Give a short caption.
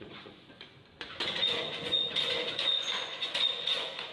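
Pedal-driven bicycle air compressor being pedalled: its chain drive and the two oscillating piston pumps it drives clatter and squeak in a quick rattle with a thin high squeal.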